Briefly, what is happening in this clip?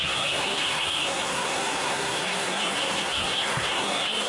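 Small birds chirping and twittering at dawn, many short high calls overlapping over a steady outdoor hiss.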